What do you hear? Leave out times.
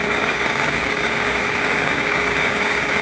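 Stick welding arc burning a 6010 electrode.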